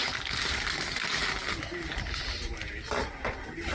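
Plastic Doritos chip bag crinkling as it is handled and held up to the face to be sniffed, busiest in the first second or so with a sharp rustle just over a second in and another about three seconds in.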